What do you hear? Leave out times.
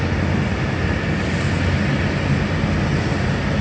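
A steady, unbroken low engine drone with a faint high hum over it.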